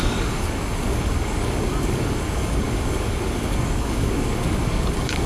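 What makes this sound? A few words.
spoon and pot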